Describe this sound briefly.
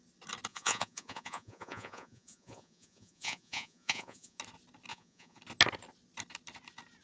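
Steel washers and wing nuts clinking and rattling as they are picked up and threaded onto the threaded rods of a homemade glue clamp, in irregular runs of small metallic clicks.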